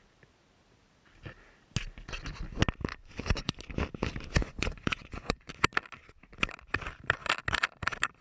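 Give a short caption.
Fingers handling a GoPro camera and its housing close to its microphone: a dense run of scrapes, clicks and knocks.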